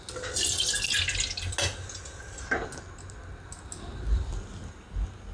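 Water poured into a wok of potato curry, a short splashing trickle about half a second in, followed by two light clicks.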